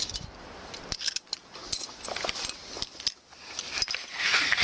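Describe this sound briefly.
Metal climbing hardware clinking: carabiners and quickdraws on the rope and harness, heard as scattered light clicks and jingles.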